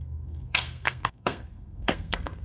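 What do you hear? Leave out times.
Blu Z5 plastic feature phone dropped again and again onto concrete.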